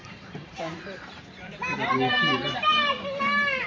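A child's high-pitched voice calling out, one drawn-out call of about two seconds starting about halfway through, with fainter voices before it.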